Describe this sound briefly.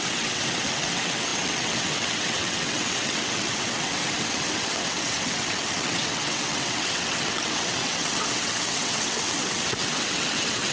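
Shallow stream rushing over rocks, a steady, even wash of water noise.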